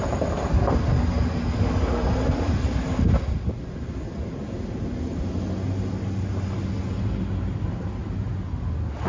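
Ford pickup truck engine running as the truck pulls away, with a single thump about two and a half seconds in, then fading to a quieter steady hum. About eight and a half seconds in, a sudden loud rushing noise starts: tyres rolling through snow, with wind on the microphone.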